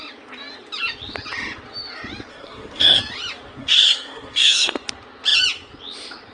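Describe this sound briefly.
Indian ringneck parakeet calling.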